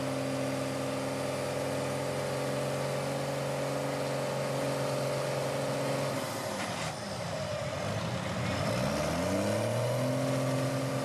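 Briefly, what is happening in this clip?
Engine of a lifted Chevrolet mud truck on tractor tires, running loud and held at high, steady revs as it churns through deep mud.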